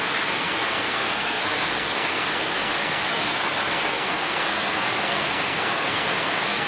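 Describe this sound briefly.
Heavy rain pouring down in a steady, even rush, with storm runoff water flowing.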